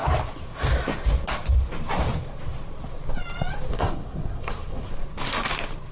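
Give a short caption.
Handling sounds on a bed: soft thumps.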